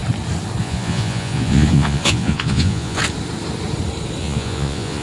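A Nissan Grand Livina car driving slowly over a loose gravel road: a low rumble of engine and tyres, swelling about one and a half seconds in, with a few sharp clicks of stones under the tyres.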